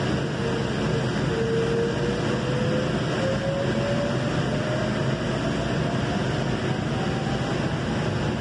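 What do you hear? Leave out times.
Valley Metro light rail car running, heard from inside: a steady rumble and hiss.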